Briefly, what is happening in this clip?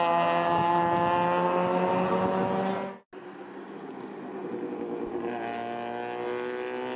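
1968 Mazda Cosmo Sport race car's 10A two-rotor rotary engine running hard at high revs, its pitch steady and falling slightly.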